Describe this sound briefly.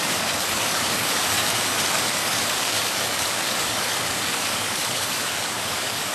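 Steady rushing of a mountain stream and small waterfall over rocks.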